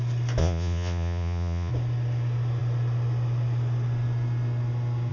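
Bathroom exhaust fan (the shower blower) running with a steady low hum, with a light knock under half a second in.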